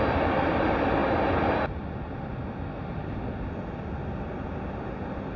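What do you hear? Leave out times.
Steady noise of aircraft engines running at an airport.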